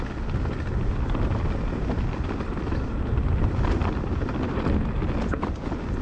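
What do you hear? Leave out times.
Mountain bike riding down a trail: wind buffeting the microphone and rumbling tyre and trail noise.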